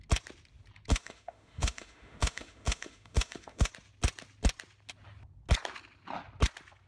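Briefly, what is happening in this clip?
A 9mm carbine fired semi-automatically.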